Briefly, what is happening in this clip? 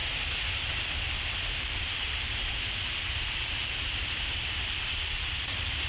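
Massed chatter of a large common starling roost in a reed bed at dawn, ahead of the birds' mass take-off. Thousands of overlapping calls blend into a steady hiss-like wash, high in pitch and unchanging throughout, with a low rumble underneath.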